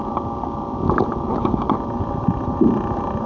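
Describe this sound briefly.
Electric chopper's motor whining steadily at an even pitch while riding, with a few short knocks and rattles.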